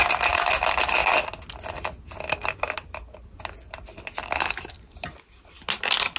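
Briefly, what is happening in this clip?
Close-up handling of candy packaging.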